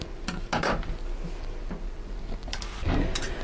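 Scissors snipping off the thread ends: a single short sharp snip about half a second in, followed by a few light knocks on a wooden tabletop near the end.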